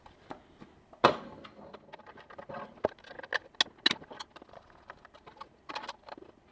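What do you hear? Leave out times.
A small screwdriver turns M3 screws into the hinge of a 3D-printed plastic box, with faint scraping and several sharp clicks and knocks of plastic as the box is handled.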